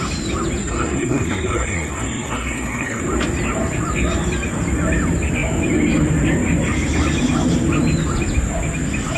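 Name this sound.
birds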